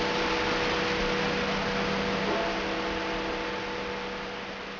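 Steady hiss with a low electrical hum, fading out gradually over the second half.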